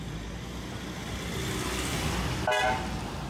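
An ambulance pulling in, its engine and tyre noise growing, then two short, loud blasts of its horn, the second near the end.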